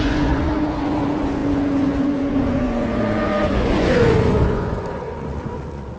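Yamaha MT-15's single-cylinder engine running through an Akrapovic full-system exhaust. Its note sinks slowly, jumps higher about four seconds in, then holds and fades away near the end.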